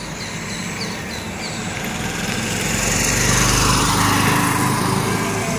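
Motor vehicle engine running steadily, growing louder about two and a half seconds in and fading again as a vehicle passes on the road.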